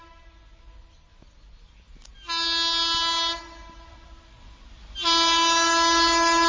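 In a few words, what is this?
train horn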